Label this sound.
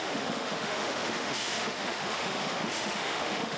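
steam train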